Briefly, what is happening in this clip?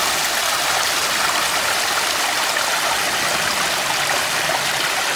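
A small mountain stream running, a steady rush of flowing water.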